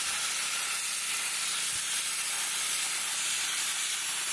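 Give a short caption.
Dry ice blaster nozzle jetting compressed air and dry ice pellets against a wire wheel rim: a loud, steady hiss.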